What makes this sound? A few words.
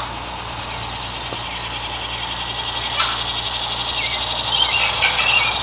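bird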